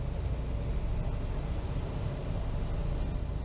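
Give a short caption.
Ferry's engines running steadily, heard on board as an even low rumble with a faint hum above it.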